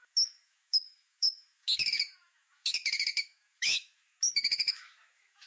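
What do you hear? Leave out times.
White-rumped shama (murai batu) singing loudly.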